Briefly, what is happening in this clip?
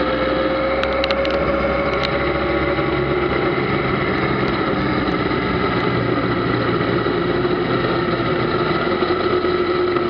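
Kawasaki ZZR1400's inline-four engine running while the motorcycle is ridden, a steady engine note whose pitch drifts slowly up and down with the throttle.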